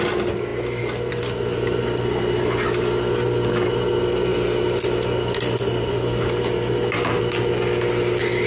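Steady electric hum of a table-mounted sewing machine's motor left running, with a few light clicks as the thread is snipped with scissors.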